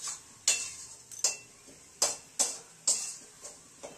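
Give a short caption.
A metal spoon clinking and scraping against a pan in irregular strokes while stirring, over a faint steady hiss.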